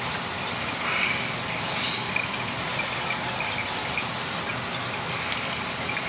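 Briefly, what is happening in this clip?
Aquarium filter water trickling and splashing steadily, with a few faint ticks.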